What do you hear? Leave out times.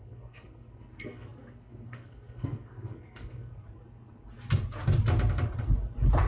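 A large dog scrabbling on a kitchen counter and refrigerator top.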